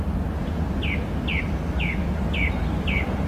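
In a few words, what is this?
bird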